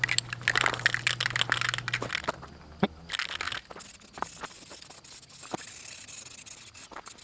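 Aerosol spray-paint can (Krylon Fusion All-in-One) shaken in a quick rattle of clicks, then sprayed in hissing passes with short pauses between them.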